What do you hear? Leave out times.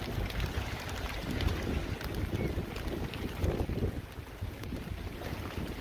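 Wind buffeting the microphone in uneven gusts, a heavy low rumble, with scattered light clicks and rustles on top.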